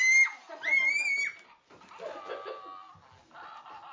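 Two loud, high-pitched shrieks from a child, the first at the start and the second about a second in, followed by a quieter, lower fart noise from a Grumblies interactive plush monster toy whose button has been pressed.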